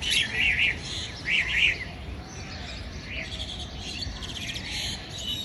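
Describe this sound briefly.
Small birds chirping in clusters of short falling notes, over a faint steady background.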